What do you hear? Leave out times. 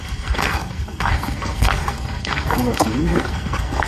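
Footsteps on dry leaf litter and twigs along a forest trail.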